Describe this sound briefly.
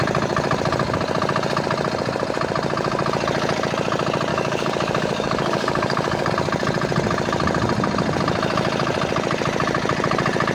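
Boat engine running steadily, with a rapid, even chugging beat.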